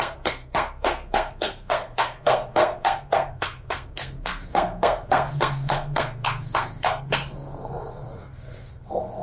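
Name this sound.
belching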